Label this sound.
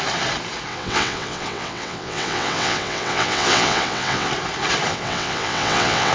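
tarpaulin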